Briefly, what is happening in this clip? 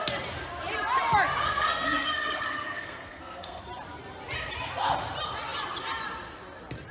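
Volleyball rally in a reverberant gym: the ball is struck and hit back over the net several times, with short shoe squeaks on the hardwood court and players and spectators calling and shouting.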